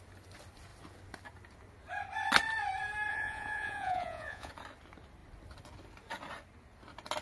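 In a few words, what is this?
rooster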